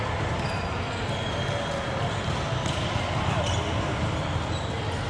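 Volleyball rally in a large gym hall: two sharp ball hits about three and three-and-a-half seconds in, over a steady din of voices and hall noise with a low hum.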